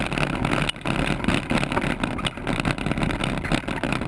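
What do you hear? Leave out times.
Bicycle rolling over rough ground.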